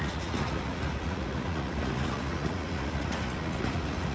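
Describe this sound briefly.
Freight train cars rolling past close by: a steady rumble and clatter of steel wheels on the rails, with faint scattered clicks.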